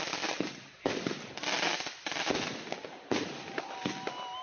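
Consumer ground firework going off on a lawn, with a string of loud bursts about a second apart and hissing and crackling between them. Near the end a steady whistle tone joins in.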